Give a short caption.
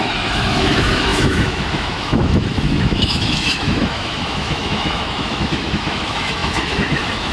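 Express train of Indian Railways ICF passenger coaches passing close by at speed behind an electric locomotive: a continuous heavy rumble, with a clickety-clack of wheel sets striking rail joints, louder at intervals.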